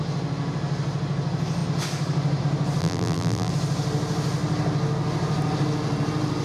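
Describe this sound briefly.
Class 66 diesel locomotive's two-stroke V12 engine running with a loud steady drone.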